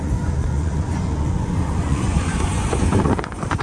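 Steady engine and road rumble heard inside a moving camper van's cabin, with a few short clicks shortly before the end.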